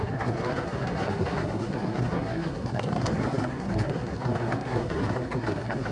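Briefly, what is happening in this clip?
In-car sound of a Mitsubishi Lancer Evolution VI rally car driven hard on a gravel stage: its turbocharged four-cylinder engine running under load, with loose gravel pattering and rattling against the underbody.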